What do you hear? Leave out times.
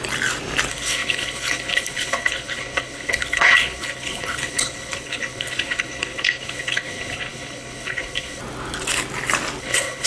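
Close-miked chewing of crispy fried food.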